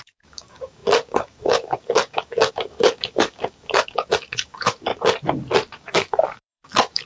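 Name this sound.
chewing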